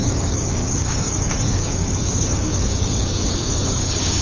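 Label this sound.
cicada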